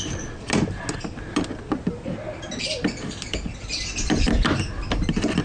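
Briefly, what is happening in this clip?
Pliers clicking and knocking against a hose clamp and the heater valve hoses as the clamp is worked off, a scatter of sharp irregular clicks. Birds chirp in the background.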